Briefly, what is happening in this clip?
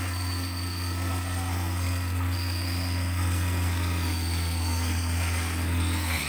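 Off-road 4x4 being winched out of a mud hole: its engine running under the steady whine of the electric front winch, a loud continuous drone.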